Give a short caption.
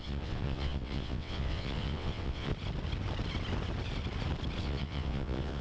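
Steady wind rush on the microphone over the running noise of a Yamaha FJR1300AE's inline-four engine and tyres, cruising at a constant speed on a motorway.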